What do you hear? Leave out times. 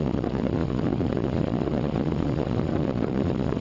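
Heavy wind rush on a camera mounted outside a pickup truck at highway speed.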